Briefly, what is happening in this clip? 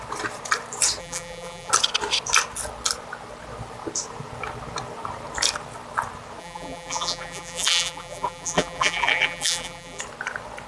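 Close-up mouth sounds of a person chewing a chocolate snack: irregular crisp crunches and wet chewing clicks, with no speech.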